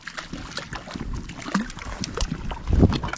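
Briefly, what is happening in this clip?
Water splashing and sloshing in quick irregular bursts as a hooked brook trout is brought in and handled at the lake's edge.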